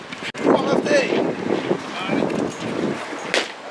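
Indistinct voices of players and people around a baseball field calling out, with light wind noise on the microphone. One sharp crack about three and a half seconds in.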